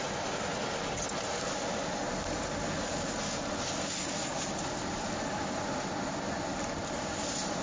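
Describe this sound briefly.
Car idling, heard from inside the cabin: a steady low hum with a few faint clicks.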